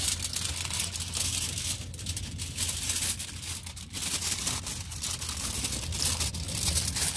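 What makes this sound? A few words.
aluminium foil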